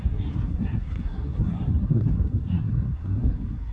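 Horse's hoofbeats at a canter on arena sand, heard under a steady low rumble.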